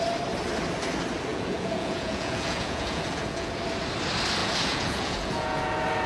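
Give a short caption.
Diesel freight train running with a steady rumble of engines and rolling wagons.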